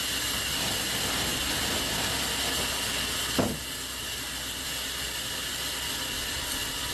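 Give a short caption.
Sawmill machinery running steadily with a loud, even noise.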